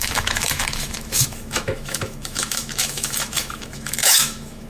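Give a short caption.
Trading cards and their plastic packaging handled at a desk: scattered rustling, crinkling and light clicks.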